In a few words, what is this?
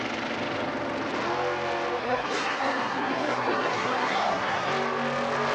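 drag race car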